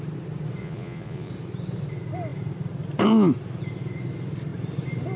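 Baby monkey giving one short, loud cry a little past halfway, falling in pitch at the end. Two faint short chirps come before and after it.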